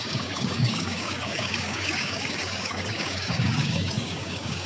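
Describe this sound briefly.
Water trickling and splashing steadily along a narrow stone-lined garden channel that steps down beside a stairway.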